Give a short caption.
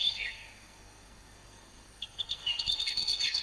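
A bird singing.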